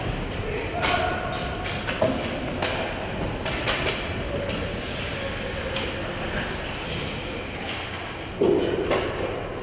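Ice hockey game sounds in an indoor rink: skates on ice, sharp stick and puck clacks, and players' voices carrying across the arena. A loud thud comes near the end as play reaches the net.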